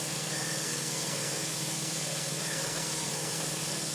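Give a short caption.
CNC milling machine running steadily as a small end mill cuts slots in a metal mould block: an even hum and hiss.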